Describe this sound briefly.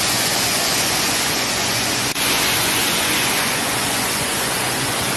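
Loud, steady rush of water from an indoor surf simulator, a thin sheet of water pumped at speed up its padded slope.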